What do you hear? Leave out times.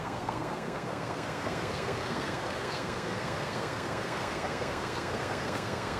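Fast-flowing river rushing steadily over rocks.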